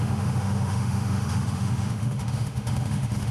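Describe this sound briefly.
Ford Mustang Cobra V8 idling loudly and steadily.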